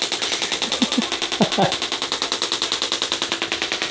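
Radial shockwave therapy applicator firing a fast, even train of clicks against the body. A short laugh or grunt from the patient comes about one and a half seconds in.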